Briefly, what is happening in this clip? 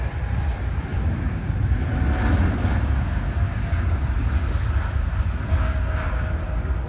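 United Airlines Boeing 787-9 jet engines at takeoff thrust during the takeoff roll and lift-off: a deep rumble with a faint falling whine.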